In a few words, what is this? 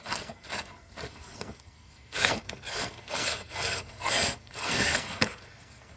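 scraping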